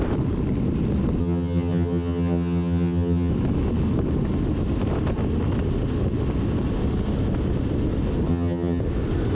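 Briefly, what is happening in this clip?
Motorcycle cruising at road speed: a steady engine drone mixed with heavy wind noise on the microphone.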